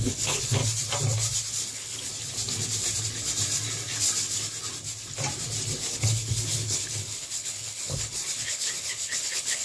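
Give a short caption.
Food being grated by hand: repeated rasping, scraping strokes of a piece rubbed back and forth against a grater, with a few louder strokes along the way.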